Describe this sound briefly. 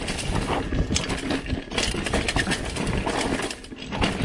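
Hardtail mountain bike riding down a dirt trail: tyres rolling over soil and rocks with the chain and frame rattling and clattering over the bumps.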